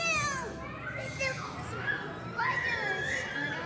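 Children's voices talking and calling out, high-pitched with rising and falling exclamations.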